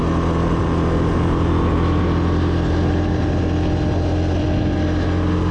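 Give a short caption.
ATV engine running steadily under way.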